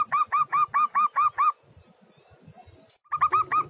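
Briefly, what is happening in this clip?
Zebra dove (perkutut) singing: rapid runs of staccato cooing notes.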